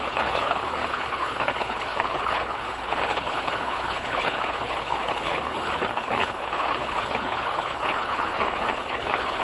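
A 4x4's tyres splashing and squelching through a waterlogged mud track, heard from inside the cabin: a steady patter of splashing and crackling over the low hum of the engine.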